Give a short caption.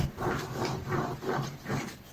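Rope being wound by hand onto the shaft of a homemade generator built from a fridge compressor motor housing, the rotor turning slowly in its wooden supports.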